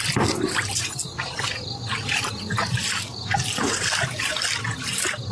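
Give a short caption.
Water splashing and trickling in small, irregular splashes.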